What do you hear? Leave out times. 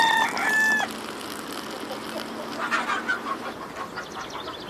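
Chickens clucking in short calls.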